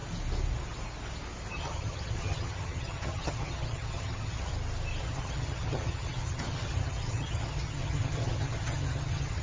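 Steady outdoor background noise: an even hiss with a low rumble underneath and a few faint clicks, rising a little in level about three seconds in.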